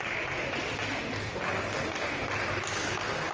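Gymnastics hall ambience: a steady hubbub of voices with scattered sharp clicks, several each second, at irregular intervals.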